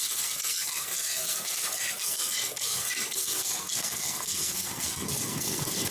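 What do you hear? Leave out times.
A cow being milked by hand into a steel bucket.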